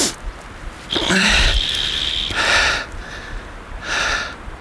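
A man breathing hard and fast in excitement while fighting a hooked fish, a breath every second or so, with a short grunting voice about one and a half seconds in.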